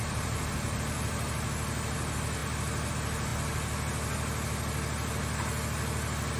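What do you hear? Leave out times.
Portable car scrap baler's hydraulic power unit running steadily with a low hum and hiss.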